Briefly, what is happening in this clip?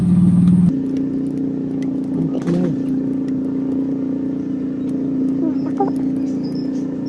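Steady low hum of a distant motor.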